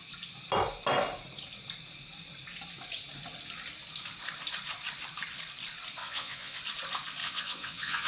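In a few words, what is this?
water tap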